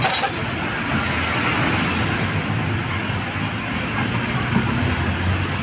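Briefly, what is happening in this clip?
Steady background noise of road traffic.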